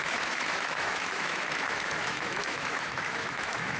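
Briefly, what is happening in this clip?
Arena crowd applauding.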